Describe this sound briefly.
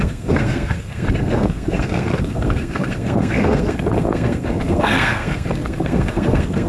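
Running footsteps on a paved lane, a steady rhythm of strides.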